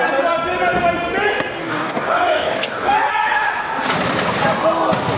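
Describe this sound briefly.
Voices of a crowd and wrestlers shouting in a hall, cut by about six sharp impacts such as slaps or bodies hitting hard surfaces as the match brawls around ringside.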